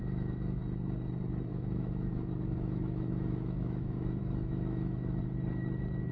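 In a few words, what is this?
motorcycle engine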